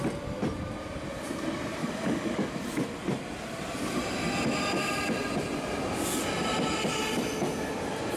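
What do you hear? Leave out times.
South West Trains electric multiple unit pulling away along the platform, its traction motors whining as the pitch rises with speed. Wheels clatter over rail joints throughout.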